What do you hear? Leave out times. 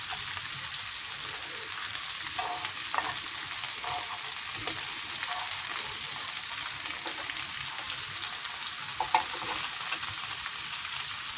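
Cheese-filled beef meatballs sizzling steadily in oil in a ridged grill pan over medium heat. Metal tongs turning them over give scattered clicks and taps against the pan.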